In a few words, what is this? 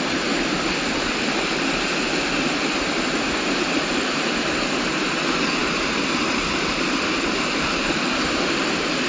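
ambience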